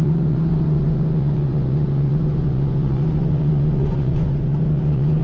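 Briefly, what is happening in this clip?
Bus engine droning at a steady pitch in the cab while cruising, over road and rain noise.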